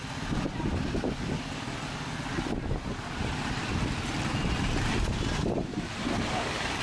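Outdoor street ambience: motor traffic noise, with wind rumbling and buffeting on the microphone.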